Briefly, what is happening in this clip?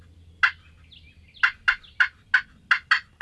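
Wild turkeys calling.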